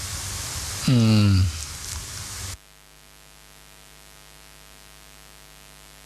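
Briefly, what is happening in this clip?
Steady hiss from a hall sound system.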